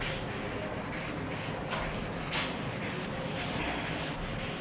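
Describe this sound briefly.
Blackboard duster rubbing back and forth over a chalkboard, wiping off chalk writing in many quick, faint strokes.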